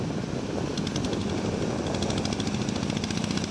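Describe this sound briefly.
Surf breaking and washing over the shallows, with wind buffeting the microphone.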